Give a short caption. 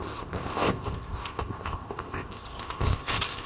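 A Shiba Inu biting and chewing dry bamboo grass leaves, scattered crisp crunches, with its paws crunching in snow.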